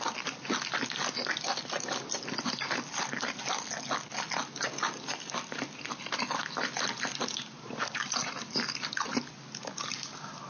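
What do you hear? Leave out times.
Close-miked wet chewing and lip smacking of a mouthful of kielbasa sausage with saucy, cheesy lasagna: many small wet clicks and squelches without pause.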